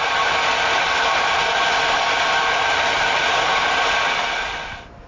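Vertical milling machine running with a steady whir while milling a wrench flat on a steel lathe spindle adapter clamped in its vise. The sound fades in at the start and fades out about four and a half seconds in.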